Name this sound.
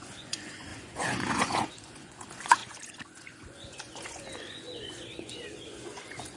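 water splashing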